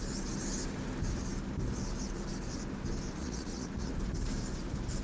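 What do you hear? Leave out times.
Marker pen writing on a whiteboard: faint, uneven rubbing strokes of the felt tip across the board as letters are drawn, over a low steady hum.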